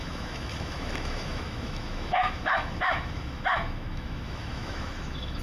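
Shetland sheepdog barking four times in quick succession, the last bark after a slightly longer gap.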